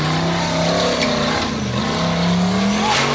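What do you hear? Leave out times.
Formula offroad buggy's engine running hard at high revs under load up a steep dirt hill.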